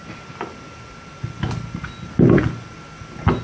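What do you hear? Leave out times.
Scattered clicks and knocks of a desoldering gun's plastic housing being handled and pried open, its case halves coming apart.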